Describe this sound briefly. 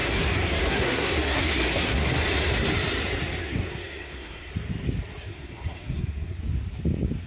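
A train approaches and passes close by at speed.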